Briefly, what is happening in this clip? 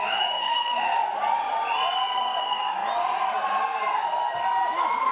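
Football stadium crowd shouting and cheering, with many voices overlapping.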